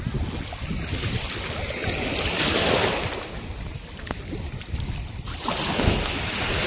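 Small waves washing in shallow seawater, swelling twice, about two and a half seconds in and again near the end, with wind buffeting the microphone.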